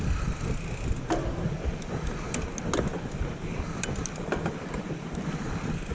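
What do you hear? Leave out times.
Mountain bike rolling slowly downhill over loose gravel and sand, the tyres crunching, with wind rumbling on the camera microphone.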